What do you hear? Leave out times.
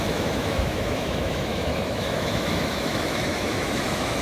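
Small waves breaking and washing up a sandy beach, a steady surf hiss with wind rumbling on the microphone.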